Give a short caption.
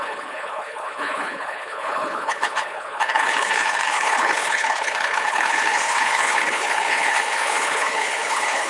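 Prewar Lionel 1668E torpedo steam locomotive running on three-rail O-gauge track, its electric motor and gears giving a steady whine over the rolling of the wheels.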